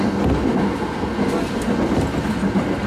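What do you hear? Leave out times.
Train running, heard from inside the carriage: a steady rumble with wheels clicking over rail joints.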